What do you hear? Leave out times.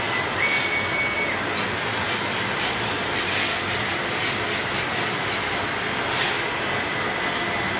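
Laser cutting machine running.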